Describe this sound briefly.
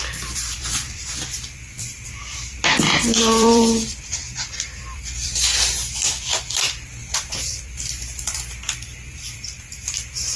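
Soft handling of paper planner pages and washi tape: rustling, tapping and a few sharp clicks as the tape is trimmed and pressed down and the pages are moved.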